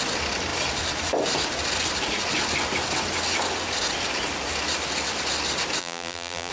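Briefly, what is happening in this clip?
Light handling sounds of wood on a workbench.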